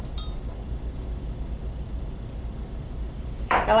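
A spoon clinks once against a glass mixing bowl of dough about half a second in, and knocks sharply against it near the end, over a steady low hum.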